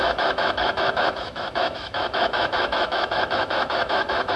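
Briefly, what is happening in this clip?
PSB7 spirit box sweeping through radio frequencies: a steady hiss of static chopped into rapid, even pulses.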